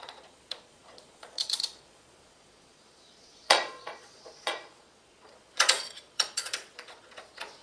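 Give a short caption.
A combination wrench and a small Torx-bit ratchet working the rocker-arm adjuster screw and 13 mm locknut of a Briggs & Stratton 20 HP V-twin while the valve lash is set. Scattered metal clicks and clinks.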